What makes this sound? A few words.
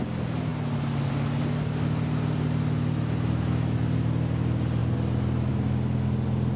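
motorboat engine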